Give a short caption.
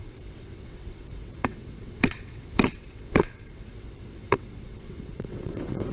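A wooden baton striking the spine of a knife to drive the blade into a wooden stick, cutting a pot-hanger notch.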